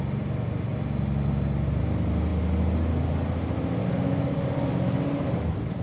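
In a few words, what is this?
bus engine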